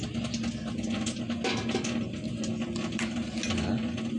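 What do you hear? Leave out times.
Cardboard briquettes burning in a small steel briquette stove, giving irregular crackles and pops at uneven intervals over a steady low hum.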